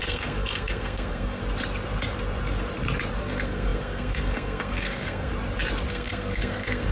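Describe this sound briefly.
A small kitchen knife scraping and cutting the skin off a knobbly root tuber held in the hand: a series of short, irregular scraping strokes, over a faint steady hum.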